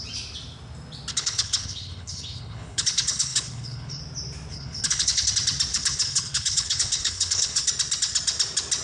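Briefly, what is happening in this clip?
Eurasian tree sparrow giving its fast, rolling 'fighting' (tarung) chatter.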